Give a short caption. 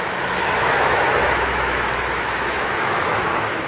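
Motor vehicles passing close by on a road.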